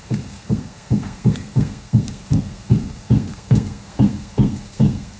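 Paper bag of flour tapped again and again to shake flour out into a bowl: a steady run of about fifteen soft, low thuds, nearly three a second, stopping shortly before the end.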